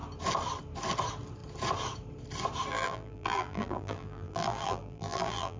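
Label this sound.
knife chopping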